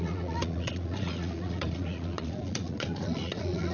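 Large knife chopping through a rohu fish onto a wooden block, sharp knocks coming roughly every half second, under a steady hum and faint voices.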